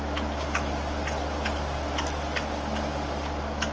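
Steady low room hum with light ticks, roughly two or three a second, at uneven spacing.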